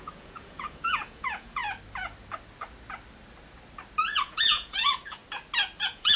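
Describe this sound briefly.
Young Maltese puppies whimpering and squeaking in a rapid string of short, high-pitched cries.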